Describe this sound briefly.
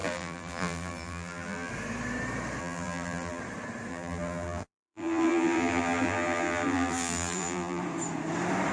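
Automated side-loader garbage truck running while its hydraulic arm lifts a wheeled cart and empties it, with several clanks and knocks from the cart and arm.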